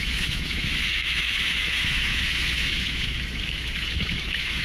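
Steady rushing and hiss of sea water washing around a sailboat's hull, swelling slightly about a second in.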